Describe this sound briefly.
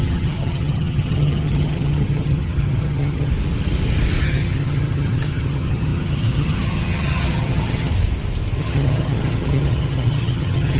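Steady low rumble of a car driving slowly, its engine and tyre noise continuous, with a few faint clicks.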